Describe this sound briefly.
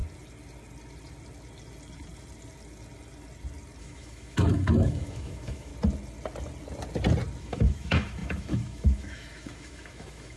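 Kitchen utensil sounds over a faint steady hiss.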